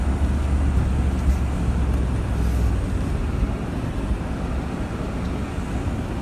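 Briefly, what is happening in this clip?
2019 Ram 1500 Rebel pickup chugging along slowly on a dirt trail.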